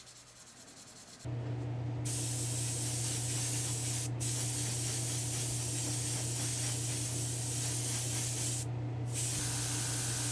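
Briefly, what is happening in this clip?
Airbrush spraying white sealer and paint onto a small diecast truck cab.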